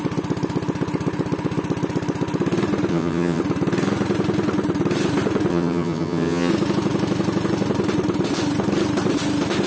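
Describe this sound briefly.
Small single-cylinder katinting racing engine with an open straight exhaust pipe, running steadily with a rapid pulsing exhaust note.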